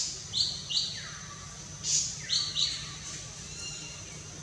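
Wild birds calling: pairs of short sharp high notes come twice, alongside longer falling whistles and brief bright chirps, over a steady high thin tone and a low rumble.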